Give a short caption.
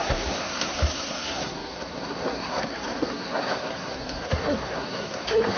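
Stream water running, with irregular splashes and gurgles.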